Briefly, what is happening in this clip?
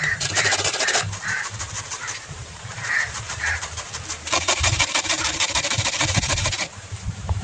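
Peafowl giving short honking calls, repeated in scattered groups.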